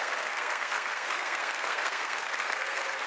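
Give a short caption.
Concert audience applauding steadily and without a break.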